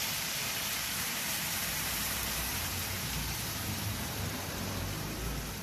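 Tamarind water sizzling in a hot aluminium pan of fried bitter gourd: a steady hiss that eases slightly and cuts off suddenly near the end.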